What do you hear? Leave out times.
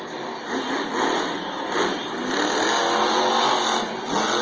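Monster truck's supercharged V8 revving up and down again and again as it drives and jumps, loud and coarse.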